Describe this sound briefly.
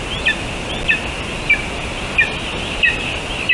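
Lesser spotted eagle calling.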